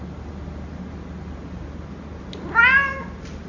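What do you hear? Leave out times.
Egyptian Mau cat meowing.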